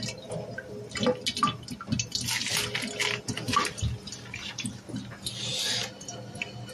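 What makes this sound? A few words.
sponge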